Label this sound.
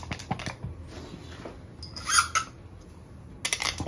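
cupping pump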